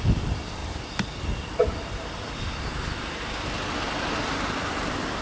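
Ffestiniog Railway narrow-gauge steam locomotive running light in the distance, a steady noisy rumble with a few low thumps near the start.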